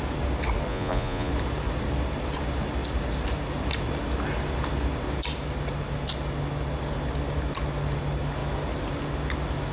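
Two people eating rice by hand from steel plates: chewing and mouth sounds with scattered sharp clicks of fingers and food against the metal, the loudest click a little past halfway.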